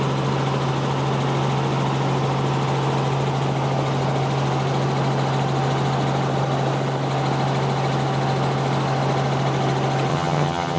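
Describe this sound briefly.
Helicopter in level flight heard from inside the cabin: a steady engine and rotor drone, with a constant low hum and a thin steady tone above it, unchanging throughout.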